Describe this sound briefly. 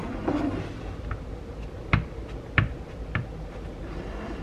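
Airbrush spraying paint in many short hissing bursts as the trigger is pressed and released.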